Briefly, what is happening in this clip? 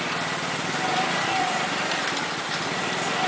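Belt-driven rotating drum of a grain-puffing roaster running steadily over its gas burner.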